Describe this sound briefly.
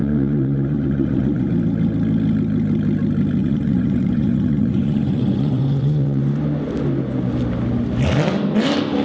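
Chevrolet Corvette C7's 6.2-litre V8 through an ASG aftermarket exhaust.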